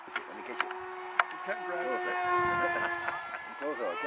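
64 mm electric ducted fan of a Hobbyking Sonic 64 RC jet whining steadily as it makes a pass, growing louder to a peak about two and a half seconds in and then easing off. A few sharp clicks sound in the first second and a half.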